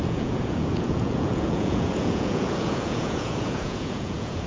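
Ocean surf breaking and washing up a sandy beach, a steady rushing noise, with wind buffeting the microphone.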